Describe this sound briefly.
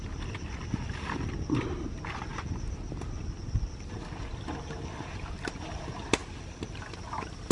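Small wood fire crackling.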